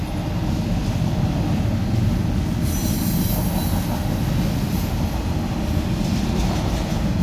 A freight train passing a railroad crossing on a local highway. Whistle and crossing gate sounds can be heard, too.